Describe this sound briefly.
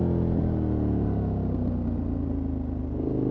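KTM 1190's V-twin through a Remus aftermarket exhaust, heard from the rider's seat while underway.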